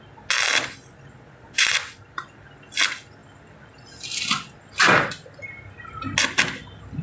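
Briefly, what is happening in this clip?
Stick (arc) welding on a car's steel door frame.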